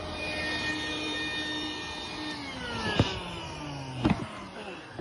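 Wet/dry shop vacuum pulling through its hose on the AC condensate drain line with a steady motor whine. About two and a half seconds in it is switched off and the motor winds down in falling pitch, with two sharp knocks along the way.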